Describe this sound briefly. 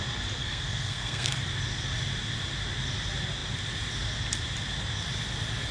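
Continuous chorus of insects droning at one steady high pitch, over a low steady hum.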